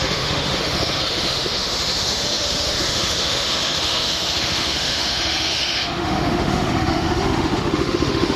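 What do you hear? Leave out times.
Homemade circular sawmill's large blade ripping a big sengon (albizia) log lengthwise, with the machine's engine running steadily underneath.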